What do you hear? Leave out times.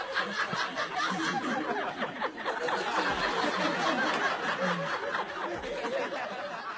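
Audience laughter, a laugh track.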